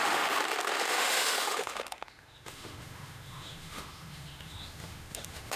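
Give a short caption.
River clam shells clattering and clinking against a metal wok as they are stirred with a ladle, and later clinking in a basin as water is poured over them. The sound changes abruptly several times.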